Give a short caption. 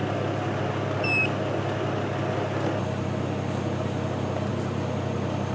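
A steady low mechanical hum from a motor or engine running, whose pitch pattern and level change abruptly several times. A few faint short chirps sound above it.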